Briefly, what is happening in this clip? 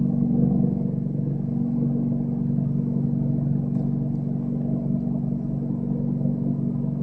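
A steady low mechanical drone, unchanging throughout, like a motor or engine running.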